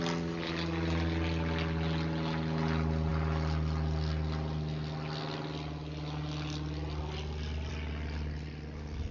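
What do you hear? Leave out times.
Small propeller plane flying overhead.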